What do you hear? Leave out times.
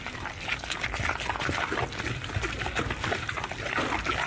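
Masala of dried red chillies, shallots and garlic being ground on a flat stone grinding slab with a hand-held stone roller: rough, repeated scraping and crushing strokes.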